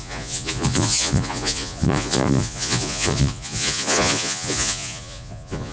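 Plastic shrink wrap crinkling and rustling in irregular bursts as fingers pick at it and pull it off a cardboard game box, with sharper crackles about a second and two seconds in.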